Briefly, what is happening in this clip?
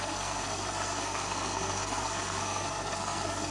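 A 20 W CO2 laser marking machine running steadily while it engraves wood, a constant hum and whir of its fans and drive.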